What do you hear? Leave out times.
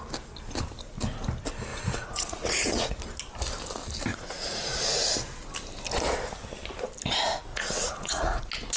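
People chewing and biting into crisp fried food, deep-fried pork and potato chops, with frequent irregular crunches.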